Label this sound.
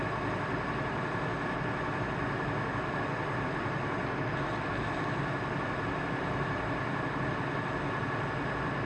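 metal lathe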